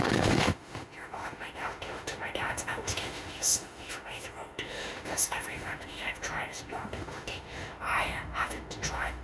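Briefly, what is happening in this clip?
A woman whispering softly.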